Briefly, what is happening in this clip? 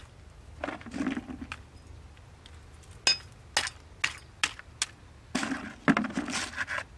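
Water splashing and sloshing as someone wades in a shallow muddy pond.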